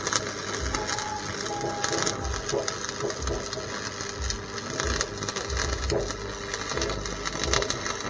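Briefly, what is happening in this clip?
Stick arc welding: a welding rod burning against a steel frame, making a continuous crackle with frequent sharp pops.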